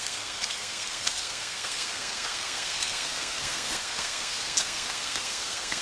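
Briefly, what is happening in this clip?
A hiker's footsteps crunching at a walking pace over a steady outdoor hiss.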